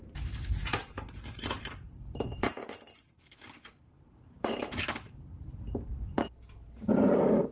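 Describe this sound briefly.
Kitchen handling sounds: a drink can is opened and its dark liquid poured into a glass mason jar, with clicks and knocks of the can and jar on the counter.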